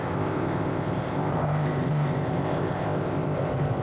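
Turbocharged diesel engine of a John Deere pulling tractor running hard under the load of a pulling sled. Its note holds steady, then falls in pitch near the end as the engine is pulled down.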